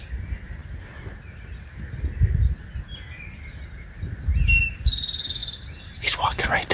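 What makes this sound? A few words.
bird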